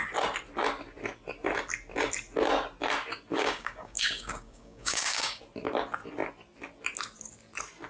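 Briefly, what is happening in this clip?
Close-miked mouth sounds of a man eating chicken curry with egg by hand: continual irregular chewing, biting and wet clicking crunches.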